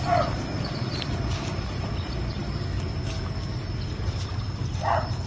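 Steady low rumble of outdoor background noise, with short faint snatches of voices just after the start and near the end.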